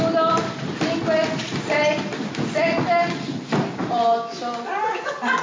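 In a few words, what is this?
chanting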